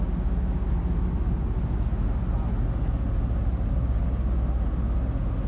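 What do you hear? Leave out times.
Steady low rumble of ship engines, a constant drone that holds the same pitch throughout.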